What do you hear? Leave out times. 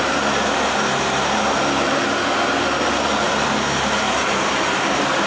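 Dyson DC40mk2 Animal upright vacuum cleaner running steadily as it is pushed over a plush rug, with a faint high whine over its steady rush of air.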